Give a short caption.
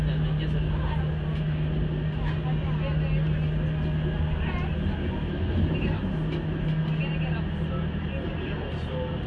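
Tram running noise heard from inside the car: a steady rumble with rattles and a low hum, with indistinct voices throughout.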